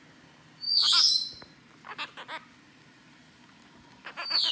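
Blue-crowned conure calling: a loud high screech about a second in, a few short chirps after it, then another screech that falls in pitch near the end.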